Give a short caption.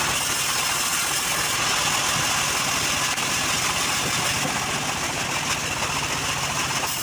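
Homemade band sawmill running steadily, its band blade ripping lengthwise through a log while the machine's drive engine runs.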